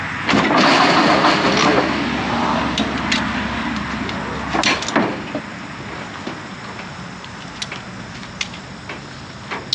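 Kick-start attempt on a KTM 300 two-stroke dirt bike. About half a second in, a sudden rattling burst as the kick turns the engine over lasts a second or two, fades, and the engine does not catch. Two sharp clicks follow about halfway through.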